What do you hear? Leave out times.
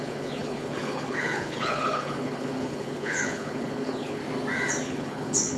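Birds calling.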